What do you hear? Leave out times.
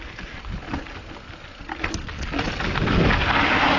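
Mountain-bike tyres rolling and scrubbing over a rough dirt trail with roots and rocks, the bike rattling over the bumps, under heavy wind rumble on the bike-mounted microphone.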